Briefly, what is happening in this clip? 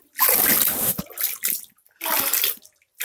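Water splashing and sloshing in a plastic baby-bath basin as hands wash a baby, in irregular bursts with short pauses between them.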